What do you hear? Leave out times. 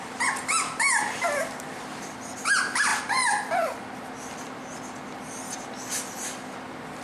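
Dog whimpering: two bursts of several short, high-pitched whines.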